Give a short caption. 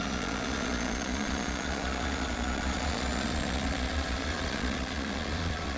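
Class 158 diesel multiple unit pulling away from a station platform: heavy engine rumble under a whine that climbs steadily in pitch as the train accelerates.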